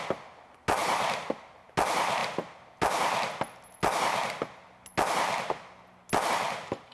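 Glock 43 9mm pistol fired seven times at a steady pace of about one shot a second, each shot trailed by a long echo, emptying the first magazine plus the round in the chamber.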